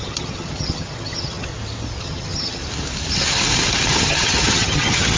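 Beef burger patties sizzling on a wire grill grate over a wood fire; about three seconds in the sizzle turns much louder and hissier as the patties are turned onto their raw sides. A single sharp click sounds just under half a second in.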